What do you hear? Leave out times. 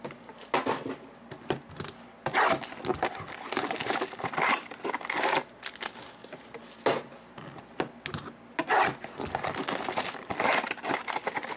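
Irregular crinkling and rustling of plastic shrink wrap and foil-wrapped trading card packs being handled, pulled from their boxes and stacked, with light knocks as packs are set down on the table.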